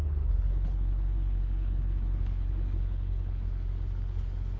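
Mercedes-AMG GT 63 S 4-door's 4.0-litre twin-turbo V8 idling steadily, a deep, even low rumble from the exhaust.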